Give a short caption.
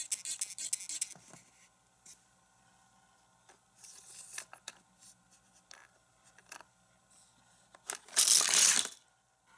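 A plastic toy water squirter hissing as it sprays water in short bursts.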